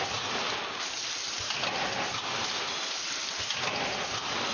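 Vertical form-fill-seal packaging machine running, heard as a steady, even noise.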